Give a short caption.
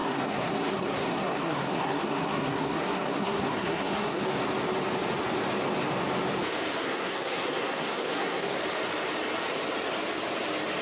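Rice mill machinery running: a loud, steady whirring noise of motors with grain pouring.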